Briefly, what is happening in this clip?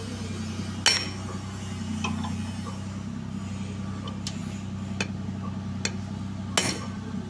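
Hand hammer striking a steel rod set against the pinion of a DA64V differential carrier to drive the pinion gear out: a dozen or so sharp metallic blows at irregular intervals, some ringing briefly, over a steady low hum.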